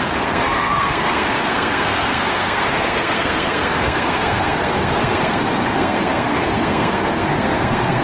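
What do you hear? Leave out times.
Ocean surf breaking on a sandy beach: a steady, even rush of water noise with no distinct wave-by-wave surges.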